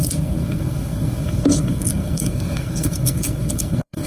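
Hands handling cardstock and a die-cut paper tree on a craft mat: faint scattered paper clicks and light taps, with one sharper tap about one and a half seconds in.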